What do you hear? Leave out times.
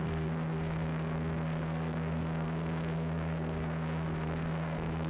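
Model airplane's motor and propeller heard loudly from a camera mounted on the plane, a steady droning hum at nearly constant pitch in cruise.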